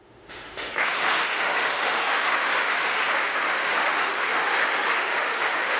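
Audience applauding at the end of a piano performance; the clapping swells up within the first second and then holds steady.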